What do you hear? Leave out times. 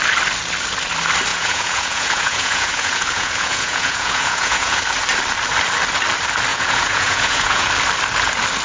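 Rabbit meat and its cooking liquid sizzling and bubbling in hot oil in an iron karahi, a steady hiss.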